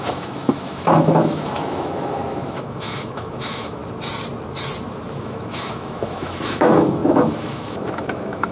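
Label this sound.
aerosol spray can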